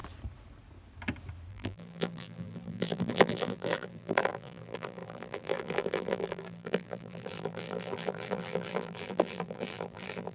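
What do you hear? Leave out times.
Ratchet clicking as 10 mm nuts holding the convertible top frame are run off.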